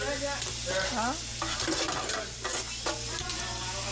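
Tap water running into a stainless-steel stockpot of freshly caught sea snails as they are stirred and rinsed, the shells clicking and clattering against each other and the pot over a steady hiss of water.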